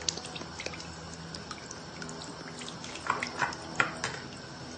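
Soy sauce pouring in a thin trickle from a bottle onto raw chicken pieces in a stainless steel bowl, faint, with a few small taps about three to four seconds in.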